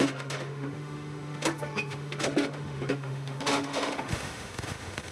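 Komatsu 200 excavator undercarriage clanking and knocking irregularly at the track and front idler as it travels, over the steady hum of its diesel engine, which falls away about three and a half seconds in. This is the abnormal travel noise that calls for a new front idler and a tightened track-adjusting cylinder.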